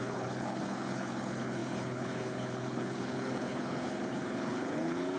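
Modified Lada Niva off-road vehicle's engine running hard under load as it drives through slushy mud, the revs dipping and then climbing about five seconds in as the rear wheel spins and throws mud.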